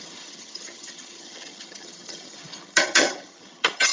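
Corn fritters frying in a deep fryer's oil at 325 degrees: a faint, steady sizzle. About three seconds in, a short louder burst of breathy laughter, then a brief click.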